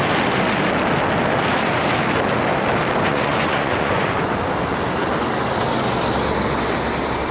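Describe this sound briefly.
Motorway traffic noise, a steady rush of tyres on the road that slowly grows quieter.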